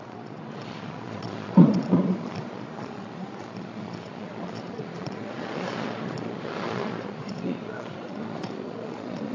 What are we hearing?
Soundscapes > Urban
Soundscape in the Puerto neighborhood of Valparaiso. We hear footsteps, metalic doors, people chatting in the distance and the sound of a cumbia through a device.